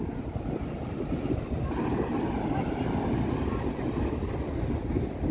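Wind buffeting the microphone over the steady wash of rough surf breaking on a beach.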